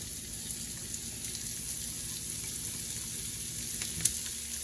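Chopped onion sizzling steadily in hot bacon fat in a skillet, a constant crackling hiss. A single light knock about four seconds in.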